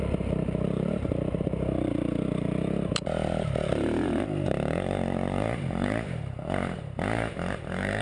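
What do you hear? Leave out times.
Dirt bike engine revving up and down as it is ridden over a rough trail, with rattling and scraping from the bike and ground.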